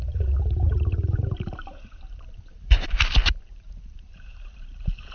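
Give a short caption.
Muffled sloshing and gurgling of water around a GoPro in its underwater housing.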